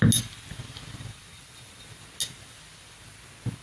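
A few small clicks of a paintbrush against a ceramic watercolour palette: a short soft knock just after the start, one sharp click in the middle and a faint tick near the end, with near silence between.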